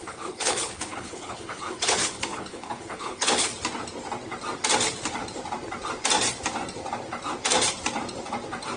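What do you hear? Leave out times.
Fully automatic wire cutting, stripping and crimping machine running in production.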